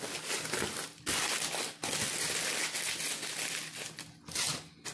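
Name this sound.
sandwich wrapper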